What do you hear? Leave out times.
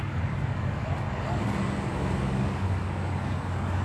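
Steady low rumble of distant road traffic.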